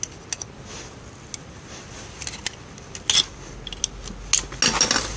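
Small hard plastic clicks and snaps as a smoke detector's circuit board and housing are handled and pried at with a screwdriver. The clicks are faint at first, then a couple of louder ones, then a quick run of the loudest near the end.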